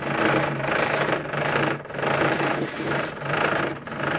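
Several motorized sex toys and Xbox gamepads running together on a desk: a Fleshlight Launch stroking back and forth while vibrators and controller rumble motors buzz against the desk. A steady low hum under a buzzing that swells and fades about twice a second, stopping abruptly at the end.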